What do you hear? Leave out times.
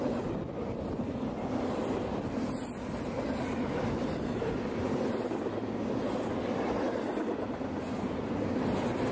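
BNSF double-stack container train's freight cars rolling past close by: steel wheels running on the rails, a steady, loud, unbroken rolling noise.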